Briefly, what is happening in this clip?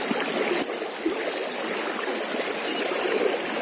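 A rain-swollen river running fast, a steady rush of water throughout.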